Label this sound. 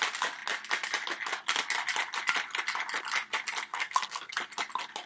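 cocktail shaker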